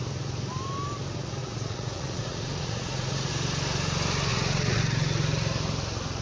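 A motor vehicle's engine running steadily, getting louder around four and a half seconds in and then easing off, as a vehicle passing on the road would. A short, high rising squeak about half a second in.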